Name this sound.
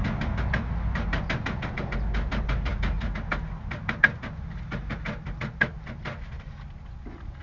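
wok spatula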